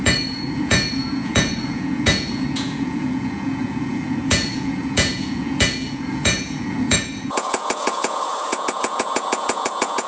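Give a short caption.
Hand hammer striking a red-hot steel bar on an anvil, forging a hammer eye drift.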